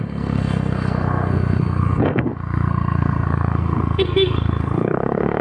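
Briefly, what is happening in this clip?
Motorcycle engine running while riding along a road.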